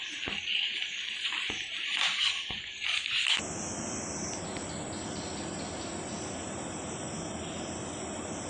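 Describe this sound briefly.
Ground rice flour tipped from folded newspaper into a steel bowl: the paper rustles, the powder hisses as it pours, and there are several sharp taps against the bowl.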